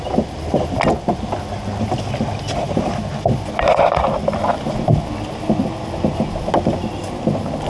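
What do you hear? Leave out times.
A plastic kayak being handled and lifted out of the water, heard through a camera mounted on the kayak: irregular knocks and thumps with stretches of rubbing and scraping against the hull.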